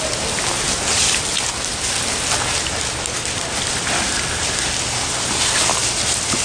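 Wild hog rooting and feeding in dry grass: irregular rustling and crackling of grass stems, with a few short sharp clicks, over a steady background hiss.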